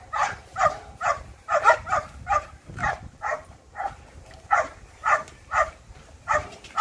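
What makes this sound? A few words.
dog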